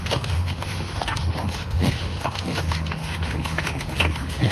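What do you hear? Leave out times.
Staffordshire Bull Terrier licking wet raw food from a rubber lick mat.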